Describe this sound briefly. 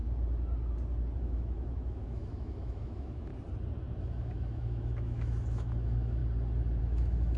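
Interior sound of a Tokyo Metro 05 series commuter train car: a steady low rumble and hum.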